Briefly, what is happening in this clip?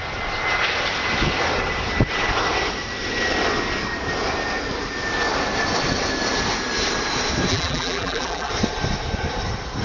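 Airbus A320-232's IAE V2500 turbofan engines on final approach: a steady jet rush with a high whine that slowly falls in pitch as the airliner passes.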